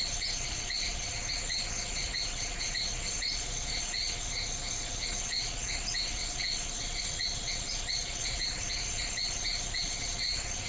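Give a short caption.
Chorus of forest insects, crickets and the like, calling in a rhythmic pulse over a continuous high buzz.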